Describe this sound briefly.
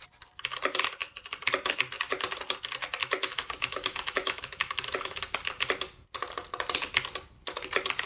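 Fast, continuous typing on a modded RK61 60% mechanical keyboard, dampened with a tape mod, band-aid and clipped stabilizers and a case filled with toilet paper.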